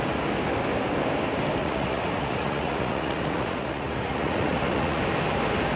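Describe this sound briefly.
Gusty wind rushing over the microphone with the wash of choppy harbour water.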